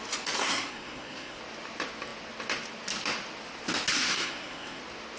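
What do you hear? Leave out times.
An HP Pavilion dv6000 laptop motherboard being unplugged and lifted out of its plastic and metal chassis: scattered clicks and knocks with a few short scraping clatters.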